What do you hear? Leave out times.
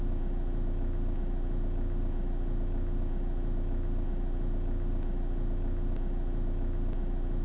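Car engine idling, a steady low hum with a faint regular pulse in the rumble, heard inside the cabin.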